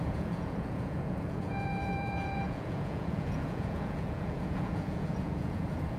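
Class 142 Pacer diesel railbus under way, heard from inside the saloon: a steady low rumble of its underfloor diesel engine and wheels on the rails. About two seconds in, a steady high tone sounds for about a second.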